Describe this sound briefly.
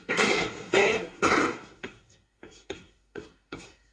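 Chalk writing on a blackboard.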